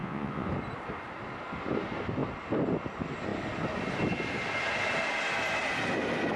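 Red DB electric locomotive passing alone on the far track, its running noise building to a peak about four and a half seconds in with a steady high whine over the rush of the wheels.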